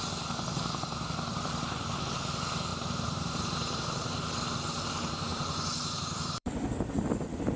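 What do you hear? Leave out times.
Loud, steady roar of a military landing hovercraft's gas turbines, lift fans and propellers running on the beach, mixed with helicopters flying past.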